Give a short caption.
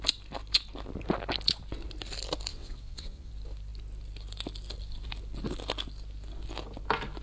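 Close-miked chewing and biting of braised pork ribs and wide noodles: wet chewing broken by many sharp crunches and clicks all through, over a steady low hum.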